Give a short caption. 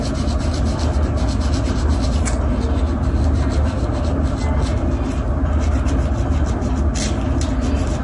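Plastic fine-tooth comb scratching and rubbing through hair against a dry, flaky scalp, in many short repeated strokes, over a low steady hum.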